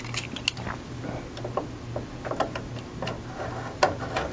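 Scattered light clicks and taps as the Corsair Dominator Airflow memory fan is handled and fitted down over the RAM modules and DIMM slot latches, the sharpest click about four seconds in, over a low steady hum.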